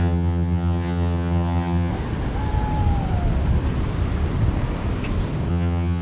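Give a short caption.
Wind buffeting the microphone: a heavy, gusting low rumble.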